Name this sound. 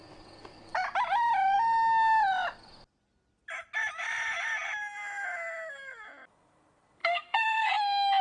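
rooster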